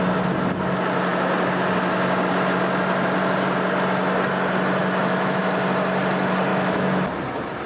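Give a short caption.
Isuzu Elf-based songthaew truck-bus's engine running steadily with a low, even hum, heard from the wooden passenger bed in the back.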